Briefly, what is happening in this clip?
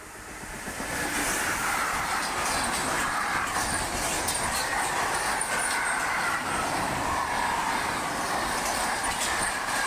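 Freight train hauled by an electric locomotive passing close by at speed.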